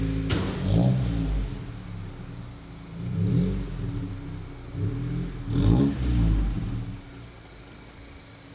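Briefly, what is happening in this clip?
2022 Honda Civic Si's turbocharged 1.5-litre four-cylinder, just fitted with a new downpipe, running on its first start.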